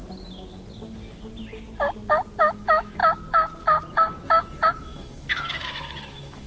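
A run of about eleven loud, evenly spaced turkey yelps, about three a second, followed shortly after by a short rattling gobble from a wild turkey tom.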